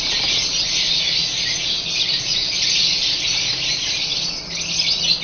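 Many peach-faced lovebirds chattering at once, a dense, steady, high-pitched din.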